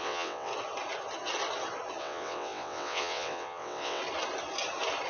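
A spoon stirring sugar into water in a stainless steel pan, scraping the pan's bottom, with a few light clicks over a steady hiss.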